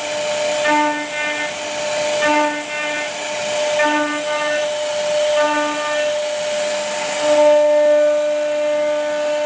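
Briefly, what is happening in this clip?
CNC router spindle carving a wooden door panel.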